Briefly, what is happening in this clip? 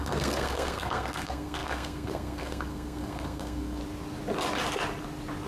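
A few brief rustles and scuffs as a pair of leather sneakers is handled and turned over in the hands, with a crinkle of plastic wrapping.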